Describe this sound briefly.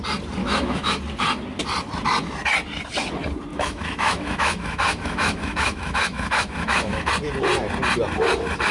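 A Rottweiler panting hard with its tongue out, in rapid, even breaths.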